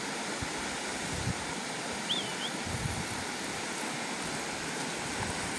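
Steady outdoor hiss of wind over the scrub, with a few soft low thumps of wind on the microphone. A single short, wavering bird chirp about two seconds in.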